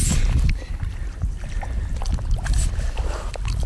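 Water sloshing and splashing lightly as a carp landing net is drawn through shallow lake water, with wind rumbling on the microphone, loudest in the first second.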